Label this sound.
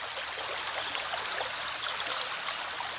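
stream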